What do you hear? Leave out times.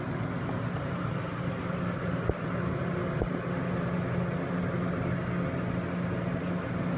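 Steady mechanical hum with a low drone, and three short sharp clicks.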